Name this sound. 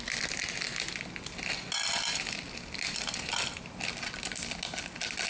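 plastic packet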